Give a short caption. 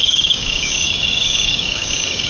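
Night chorus of high, rapidly pulsed trilling calls.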